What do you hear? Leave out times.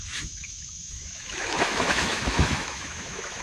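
River water splashing and lapping at a muddy bank as a man and a dog swim out from shore.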